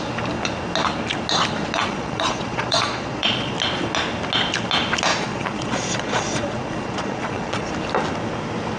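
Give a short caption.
A spoon clinking and scraping against a bowl while fried rice is eaten.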